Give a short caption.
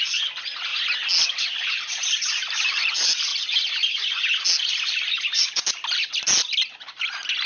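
A group of budgerigars chattering and squawking continuously, many short calls overlapping.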